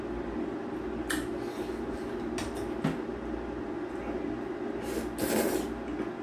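Eating noodle soup: a few light clicks of metal chopsticks against a bowl, then a noisy slurp of kalguksu noodles about five seconds in, over a steady low hum.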